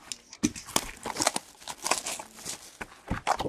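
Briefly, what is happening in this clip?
Hockey card packs being torn open by hand, their wrappers ripping and crinkling in a run of irregular bursts.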